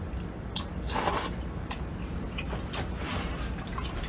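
Slurping kimchi udon noodles off chopsticks and chewing, with a short slurp about a second in followed by quieter chewing.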